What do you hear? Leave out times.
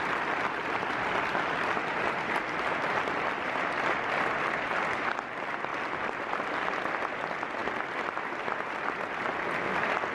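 A large audience clapping steadily in a standing ovation, a dense, even mass of hand claps.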